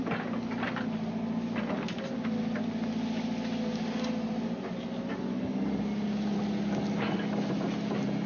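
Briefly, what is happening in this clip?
Volvo 140 excavator's diesel engine running steadily as it works.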